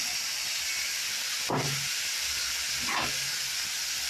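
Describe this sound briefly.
Chicken and vegetable stir-fry sizzling in a frying pan, with the scrapes and clicks of a spatula stirring it against the pan.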